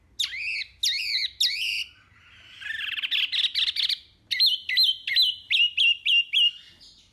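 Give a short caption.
Caged wambi songbird singing loud, clear, varied phrases of rapid chirps, trills and slurred whistles.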